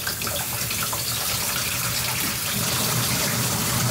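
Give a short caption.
Steady rushing noise over a low hum, dipping briefly a few times.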